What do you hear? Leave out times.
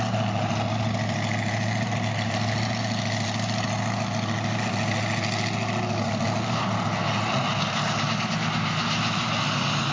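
Multi-engine modified pulling tractor running loud.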